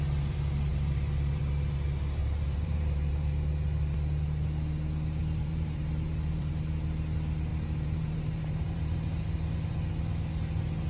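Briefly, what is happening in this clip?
Piston engine and propeller of a single-engine light aircraft droning steadily, heard inside the cockpit, running at reduced power on approach to land.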